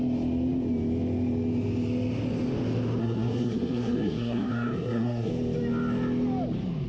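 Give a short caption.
Prostock pulling tractor's diesel engine revving up under full load on a pull.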